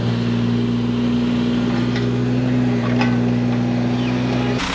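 A construction machine's diesel engine running steadily at an even pitch. Near the end the sound cuts abruptly to a rougher, noisier engine sound.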